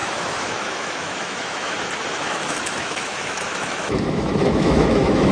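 Steady rain falling, an even hiss. About three and a half seconds in it turns fuller and grows louder, with a low rumble underneath.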